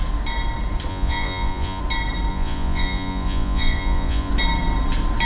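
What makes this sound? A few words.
train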